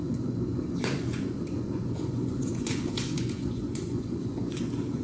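Short clicks and crackles of black electrical tape being pressed and wrapped around a headphone cable on a metal detector shaft, several in quick succession near the middle, over a steady low hum.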